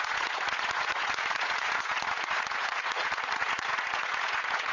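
Audience applauding after an orchestra's piece: dense, steady clapping from a large crowd.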